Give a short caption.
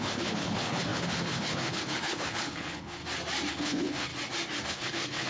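Electric drill driving self-tapping screws into a board panel in short loud bursts.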